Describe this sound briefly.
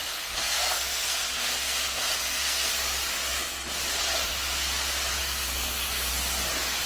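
Kärcher steam cleaner blowing steam through its floor nozzle over tiles.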